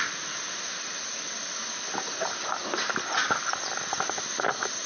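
Resort monorail cars gliding past with a steady hiss, and a cluster of short chirps and clicks from about two seconds in until near the end.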